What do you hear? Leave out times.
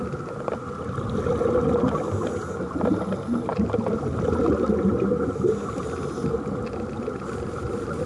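Muffled underwater sound of scuba divers breathing through their regulators, with their exhaled bubbles rushing and bursting in swells.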